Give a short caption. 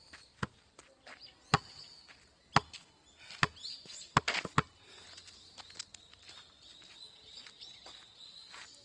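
Football being juggled on the outside of the left foot.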